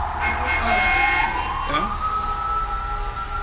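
A high whining tone rises in pitch over about a second, starting about half a second in, then holds steady, over a low steady hum.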